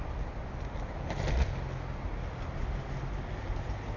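Skate wheels rolling over a park path, a steady low rumble with wind buffeting the microphone as the skater moves along. A brief sharper clatter comes about one and a half seconds in.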